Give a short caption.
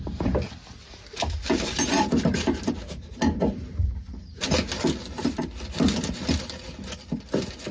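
Hand scraper working old sealant and epoxy off the fiberglass around the old through-hull holes inside a boat hull: irregular scraping, tapping and knocking.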